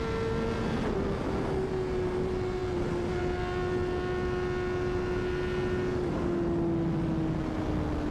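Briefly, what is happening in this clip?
BMW S1000RR inline-four engine at speed, heard from the rider's seat over continuous wind rush.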